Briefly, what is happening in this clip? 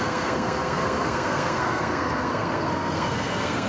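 Sur-Ron X electric dirt bike riding along: the motor and belt drive whine, the pitch slowly rising and falling with speed, over a steady rush of wind and tyre noise.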